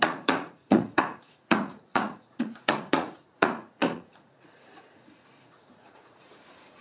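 About a dozen firm thumps of hands on a loose solid-pine top, two to three a second, stopping about three and a half seconds in. The top is being pressed down onto the frame to mark where the dowels will go.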